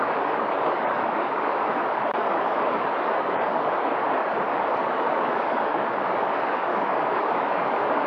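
Shallow rocky stream running fast over stones in small rapids: a steady, even rush of water.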